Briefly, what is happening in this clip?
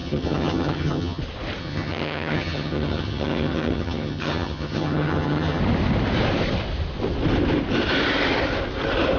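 Wind buffeting a chest- or helmet-mounted GoPro Hero 7 Black's microphone during a fast snowboard descent.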